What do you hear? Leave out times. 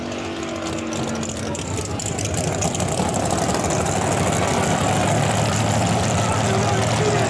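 Drag cars rumbling at the starting line over crowd noise.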